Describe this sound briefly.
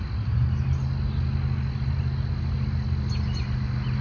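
Diesel locomotives of a distant freight train running with a steady low engine hum.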